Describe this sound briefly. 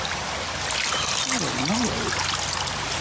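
Steady rush of a shallow creek.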